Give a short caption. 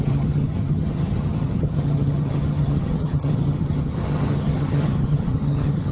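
Steady wind rush buffeting the microphone over the low rumble of a vehicle on the move, even throughout.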